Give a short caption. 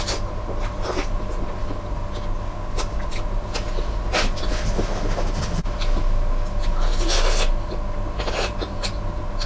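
Close-miked eating sounds: many short wet mouth clicks while eating soft matcha mousse cake from a metal spoon, over a faint steady hum.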